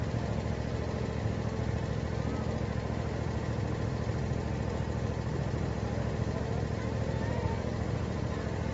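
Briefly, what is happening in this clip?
Miniature train locomotive's engine idling steadily while the train stands on the track, with a faint murmur of voices over it.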